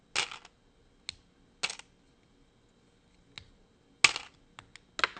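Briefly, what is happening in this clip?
LEGO bricks being pulled apart by hand: sharp plastic clicks and snaps at irregular intervals, about fifteen in all, with quiet room tone between them.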